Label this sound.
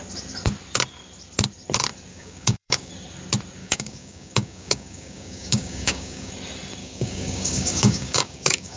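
clicks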